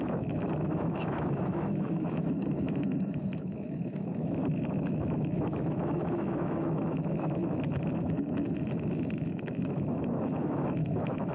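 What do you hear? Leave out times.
Mountain bike rolling along a dirt trail: a steady rumble of tyres and bike noise, with small clicks scattered through it.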